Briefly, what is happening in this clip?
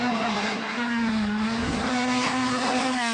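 Rally car engines revving hard one after another, each climbing in pitch through a gear and dropping sharply at the shift, held at high revs as the cars accelerate past close by.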